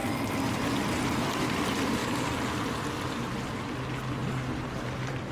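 Tyres hissing on wet asphalt as a hybrid car passes at low speed and pulls away, the hiss slowly fading after about two seconds.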